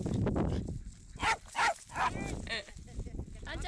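A dog barking: four short barks in quick succession, starting about one and a half seconds in, after a second of noisy rumble from wind and movement.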